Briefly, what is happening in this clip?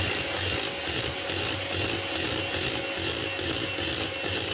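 Electric hand mixer running at a steady high speed, its beaters whisking eggs and sugar into a foamy batter in a plastic bowl. It has just spun up, with a steady whine over the churning of the beaters.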